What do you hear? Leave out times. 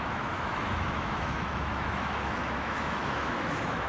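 Steady motor and vehicle noise.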